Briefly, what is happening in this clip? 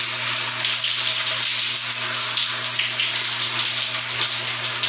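Showerhead spraying water in a steady, even hiss, with a faint low hum underneath.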